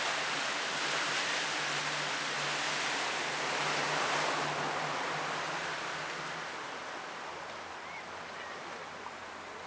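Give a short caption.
Rushing water noise from a motorboat, with a faint steady low engine hum under it, echoing inside a corrugated metal culvert tunnel.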